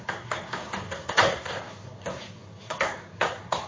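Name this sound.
table tennis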